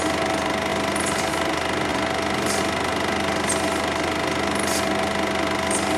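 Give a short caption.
Cine projector running with a steady mechanical whirr and hum.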